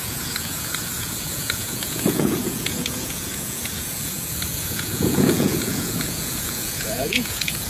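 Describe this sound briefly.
Scattered sharp clicks.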